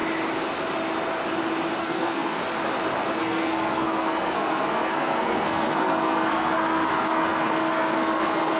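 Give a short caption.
Large mobile crane's diesel engine running steadily under load with a steady whine, as it lowers a 54-ton tower module.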